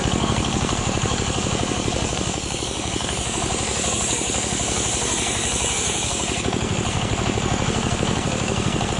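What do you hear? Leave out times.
Table circular saw bench (serkel) with a large blade spinning and ripping planks of waru (sea hibiscus) wood, over a rapid, even knocking beat.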